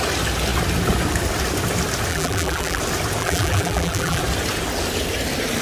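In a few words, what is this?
stream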